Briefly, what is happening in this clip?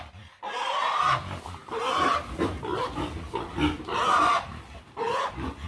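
A domestic pig squealing in long, repeated bouts with short breaks while it is held and carried by hand.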